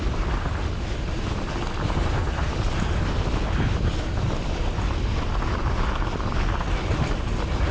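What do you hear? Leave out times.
Wind rumbling steadily on the microphone of a rider-worn camera on a moving bicycle, mixed with tyre noise from gravel tyres rolling over a rough, wet road, and a few faint knocks.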